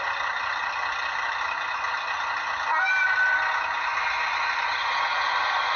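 Sound decoder in an HO-scale KiHa 40 diesel railcar model playing a steady idling engine sound through the model's small speaker. A sudden louder burst with a brief rising squeal comes about two and a half seconds in.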